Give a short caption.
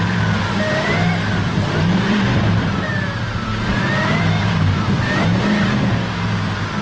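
Ford 5.4-litre V8 of a 2005 F-150 running and being revved up and down repeatedly, with a higher whine that rises and falls with the revs.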